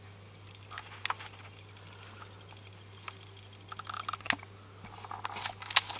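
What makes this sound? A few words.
footsteps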